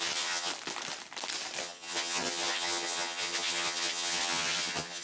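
A thin clear plastic bag being torn open and pulled off a folded T-shirt, crinkling and crackling throughout, with a few sharper crackles.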